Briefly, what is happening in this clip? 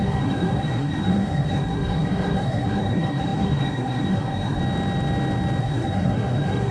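Helicopter in flight, heard from inside the cabin: a loud, steady engine and rotor drone with a constant high-pitched whine on top.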